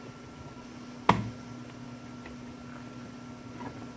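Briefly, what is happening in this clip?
A few sharp, isolated clicks, four or so spread across the stretch, over a faint steady hum.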